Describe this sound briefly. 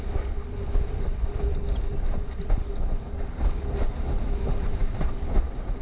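Wind buffeting the microphone and water rushing and slapping under a windsurf board sailing over choppy sea, with a steady hum throughout.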